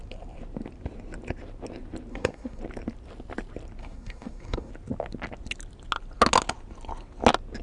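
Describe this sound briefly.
Close-miked chewing of frozen ice cream cake, with crisp crunching bites.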